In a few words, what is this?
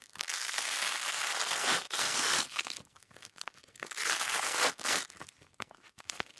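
velcro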